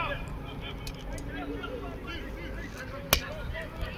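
Distant shouted voices across an outdoor American football field, over a low outdoor rumble, with one sharp click a little over three seconds in.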